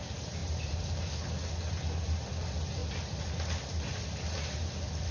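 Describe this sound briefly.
Food sizzling and frying in a carbon-steel wok over a gas flame, a steady hiss over a steady low rumble.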